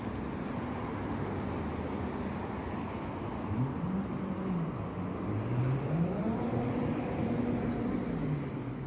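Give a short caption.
Road traffic on a city street: passing cars.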